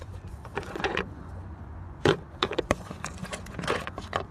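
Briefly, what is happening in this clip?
Rough chunks of snowflake obsidian clinking and knocking against one another and the plastic tote as they are picked up and shifted, in a scatter of sharp clacks with short scraping stretches.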